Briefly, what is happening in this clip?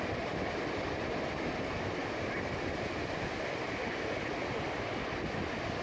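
Ocean surf breaking on a beach, a steady wash of noise, with wind rumbling over the microphone.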